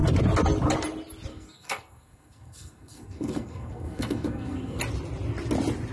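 Freshly rebuilt Lister SR3 three-cylinder diesel engine being shut down, its clatter slowing and dying away within about a second and a half, then a single sharp click. After that it is nearly quiet, with faint bird calls.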